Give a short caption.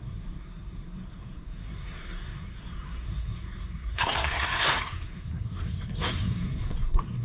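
A small bass thrashing and splashing at the surface beside the boat as it is reeled in.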